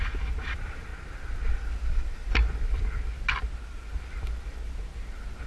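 Two sharp clicks about a second apart from a rappeller's gear during a rope descent, over a low steady rumble.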